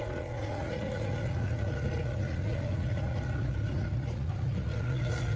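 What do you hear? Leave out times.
A motor vehicle's engine running steadily at low revs while driving through a flooded street. Under it is a continuous hiss of water and rain.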